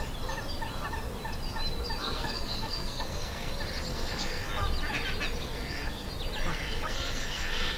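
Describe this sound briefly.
Waterfowl calling on a lake, with small birds singing high, quickly repeated notes and trills throughout.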